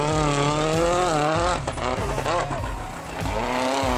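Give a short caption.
Citroën DS3 WRC rally car's turbocharged four-cylinder engine revving hard, its pitch rising and falling with the throttle and gear changes.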